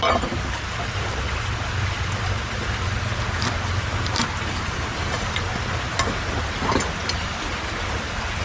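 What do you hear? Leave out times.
A speed square and pencil marking a rafter cut on a rough-sawn board: light scratching and a few short knocks, about three, as the square is shifted on the wood, over a low steady hum.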